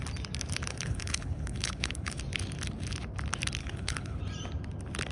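Small plastic zip-lock seed bag crinkling in the hand, a dense run of sharp little crackles over a low steady rumble.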